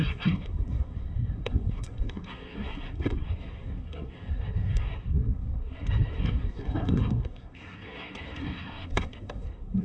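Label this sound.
voice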